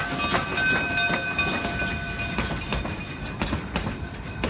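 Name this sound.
train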